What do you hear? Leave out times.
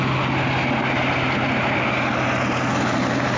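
Motorised double-blower corn sheller running steadily: a constant low engine hum under a steady rushing noise from the machine.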